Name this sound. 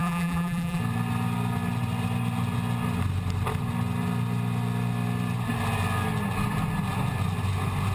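race car engine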